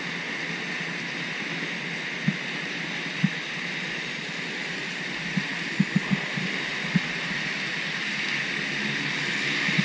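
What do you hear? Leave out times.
Steady hiss of rain falling.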